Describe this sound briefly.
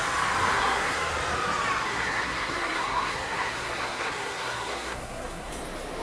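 MARTA rapid-transit train pulling into the station.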